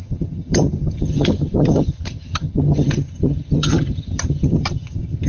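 Repeated sharp knocks, roughly every half second, over a dull low rumble.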